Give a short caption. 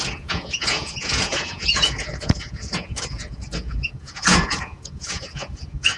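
Caged finches (common redpoll, Eurasian bullfinch and European greenfinch) giving many short chirps and twitters.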